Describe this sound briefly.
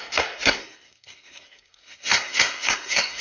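A hand-held coconut struck again and again with a cloth-wrapped object to crack its shell.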